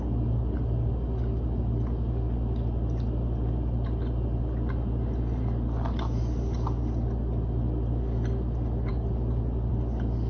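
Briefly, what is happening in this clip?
A person chewing a soft gummy candy with the mouth closed: faint, scattered small wet clicks over a steady low hum.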